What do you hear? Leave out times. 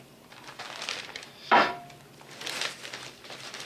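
Newspaper pages rustling and crinkling as the paper is opened and handled.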